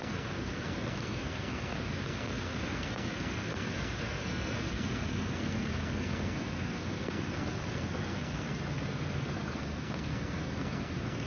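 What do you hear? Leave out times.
Steady rain falling, with road traffic running by under it.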